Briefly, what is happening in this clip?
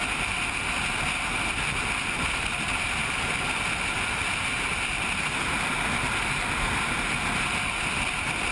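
Motorcycle cruising at a steady speed, heard from a camera on the bike: a steady rush of wind over the microphone with road and engine noise beneath it.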